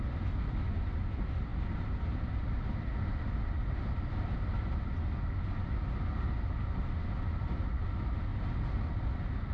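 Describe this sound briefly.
JR West Special Rapid electric commuter train running at speed, heard from the front of the lead car: steady rolling noise of wheels on rails with a thin, steady high whine.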